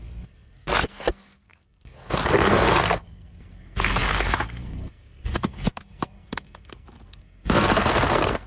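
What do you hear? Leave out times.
Car tyre rolling slowly over objects on asphalt and crushing them: a string of loud crunching, cracking and scraping noises in separate stretches with short pauses between, and a few sharp cracks.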